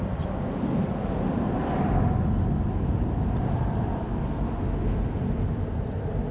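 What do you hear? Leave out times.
Boat's outboard motor running steadily underway.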